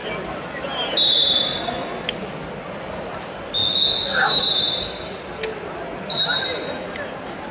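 Wrestling shoes squeaking on the mat as the wrestlers move and hand-fight: three drawn-out, high squeaks, about half a second in, around three and a half seconds in and again near the end, over low arena chatter.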